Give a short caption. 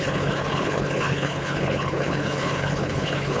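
An engine idling steadily, a low even hum that does not change.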